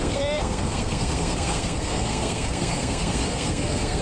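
Combine harvester running steadily at a constant loud pitch while its unloading auger pours threshed wheat into a trolley.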